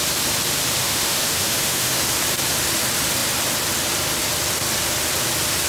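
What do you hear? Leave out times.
Heavy rain falling on a paved street, a steady hiss of drops on wet stone.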